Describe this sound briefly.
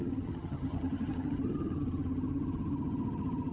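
Kawasaki Ninja 400's parallel-twin engine running steadily while the bike is ridden.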